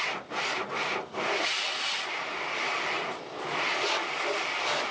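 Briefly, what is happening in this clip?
Automatic car wash heard from inside the car.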